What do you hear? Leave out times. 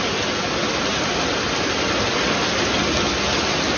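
Heavy rain falling steadily on a wet paved yard, puddles and garden foliage, a dense, even wash of splashing with no thunder.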